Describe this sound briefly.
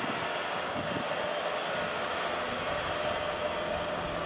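Kubota DC70 combine harvester's diesel engine running under load as the tracked machine crawls off a small ferry boat over the ramp onto the bank.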